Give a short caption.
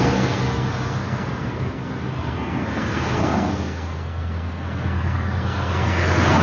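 Cars passing one after another on a highway, each a whoosh of tyre and engine noise that swells and fades, over a steady low traffic rumble.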